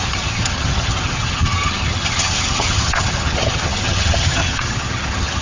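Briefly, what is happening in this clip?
Chopped chillies and vegetables sizzling in hot oil in a frying pan, with a wooden spatula stirring and scattered clicks and scrapes against the pan.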